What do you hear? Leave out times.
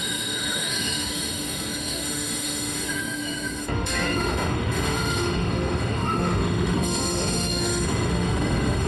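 Green Line light-rail trains moving through the underground station, steel wheels squealing on the rails over a running rumble.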